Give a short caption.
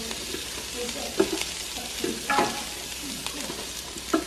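Raw sausages and bell pepper strips sizzling on the hot grate of a preheated Ninja Foodi grill, with soft knocks now and then as pepper pieces are set down by hand.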